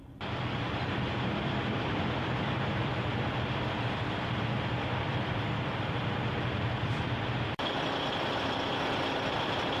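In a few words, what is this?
truck engine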